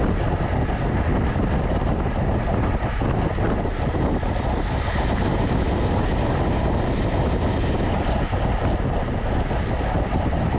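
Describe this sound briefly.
Steady wind rush and rolling road noise of a road bicycle at racing speed, with wind buffeting the microphone.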